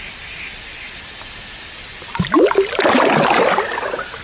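Splash and slosh of water as a smallmouth bass is released back into a shallow creek: a quick swish about two and a half seconds in, then a louder splash that fades over about a second.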